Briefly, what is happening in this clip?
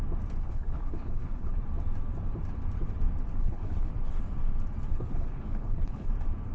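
Inside a city bus in motion: a steady low rumble of the drivetrain and road noise, with a faint steady high tone.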